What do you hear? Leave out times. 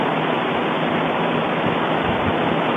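Steady rushing noise of an erupting volcano, with a few dull low thumps now and then.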